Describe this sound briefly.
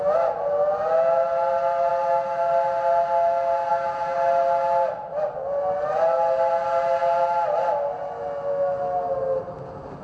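Geared logging steam locomotive's chime whistle blowing two long blasts, several notes sounding together, with a short break between them.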